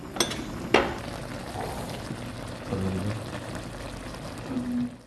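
Steady hiss of food cooking on a stove, with two sharp utensil clinks about half a second and a second in.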